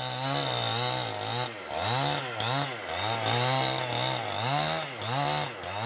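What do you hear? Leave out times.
Two-stroke petrol chainsaw cutting through a felled palm trunk, its engine revving up and down over and over as the operator works the throttle.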